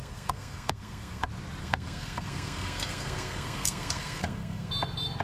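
Steel cleaver chopping roast beef on a thick wooden chopping block: sharp knocks about two a second, with a pause near the middle while the pieces are gathered, over a steady low rumble.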